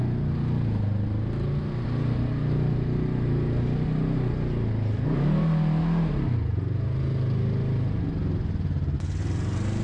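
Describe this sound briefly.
Side-by-side buggy's engine heard from the cab, revving up and easing off several times as it drives over a rough sandy trail.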